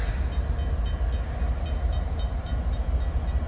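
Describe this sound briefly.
Steady, deep rumble of a freight train's diesel locomotives running at the blocked crossing.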